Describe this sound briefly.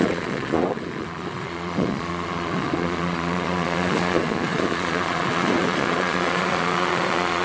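Kubota DC105X rice combine harvester running at work, its diesel engine and threshing machinery giving a steady mechanical noise while it cuts standing rice.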